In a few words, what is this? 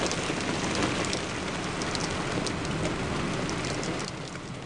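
rain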